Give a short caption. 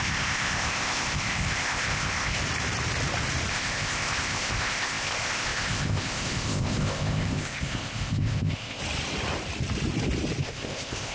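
Wind buffeting the microphone over a steady outdoor hiss.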